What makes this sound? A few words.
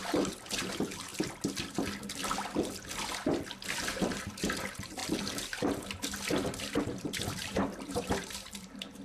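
water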